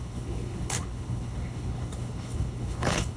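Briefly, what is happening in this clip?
Seam ripper cutting and breaking the stitches in a quilt seam: a few faint, short snips.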